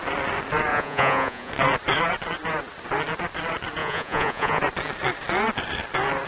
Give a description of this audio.
I was on some artistic residence in Kintai gallery. As always I take some shortwave radio with myself...